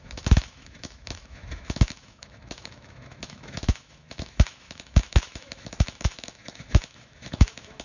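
Phantom Fireworks Large Cuckoo fountain burning, spraying sparks with irregular sharp crackling pops over a faint hiss, the loudest cracks a second or so apart.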